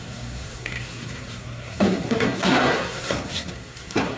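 A stainless steel griddle waste tray being handled: a few knocks and scrapes of sheet metal starting about halfway through, the loudest a little past the middle.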